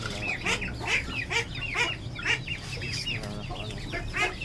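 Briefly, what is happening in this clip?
Chickens clucking and chicks cheeping over and over in short falling peeps.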